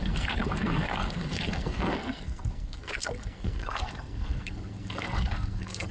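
Kayak paddle strokes: the blades dip and splash about once a second, water dripping and lapping at the hull, over a low wind rumble on the microphone.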